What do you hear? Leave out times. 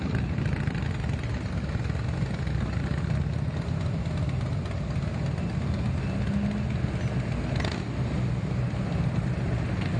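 Steady street traffic of motorcycles and cars passing by: a continuous low engine rumble from touring motorcycles, among them Harley-Davidson V-twins, mixed with car and pickup-truck engines, with a few faint sharp ticks.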